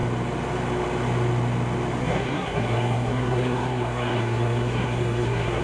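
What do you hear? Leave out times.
Scag Cheetah 52 zero-turn riding mower's engine running steadily at mowing speed while it cuts grass.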